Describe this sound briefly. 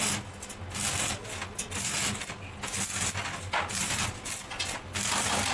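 Electric arc welding on a steel grill frame: the arc crackles and sputters in uneven bursts, stopping and restarting as the joints are welded one by one.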